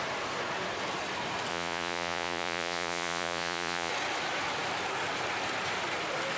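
Large-scale model train, a streamlined steam-outline locomotive hauling a rake of coaches, running past on the track: a steady mechanical clatter of wheels and running gear.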